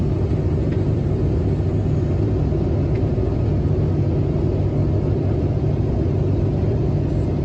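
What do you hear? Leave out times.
Boeing 777-200 jet engines at takeoff thrust, heard from inside the passenger cabin as the airliner lifts off and climbs: a loud, steady, deep rumble.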